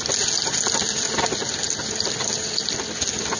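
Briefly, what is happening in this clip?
Ingredients frying in hot oil in a small steel tempering pan, sizzling and crackling, with a metal spoon clinking against the pan as they are stirred.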